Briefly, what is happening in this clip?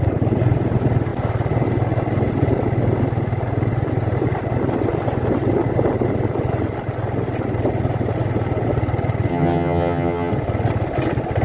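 Motorcycle engine running steadily at low road speed.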